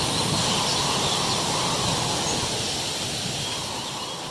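Outdoor marsh ambience: a steady wash of noise with faint bird calls, slowly fading out.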